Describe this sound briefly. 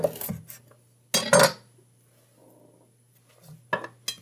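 Fresh ginger root grated on a flat metal hand grater resting on a plate.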